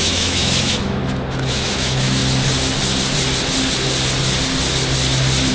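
Hand sanding with 180-grit paper on a small sanding block over a primed fibreglass panel: a continuous rasping of quick, repeated strokes, with a brief let-up about a second in. It is flattening a thin skim of stopper filler on a flat area ready for primer.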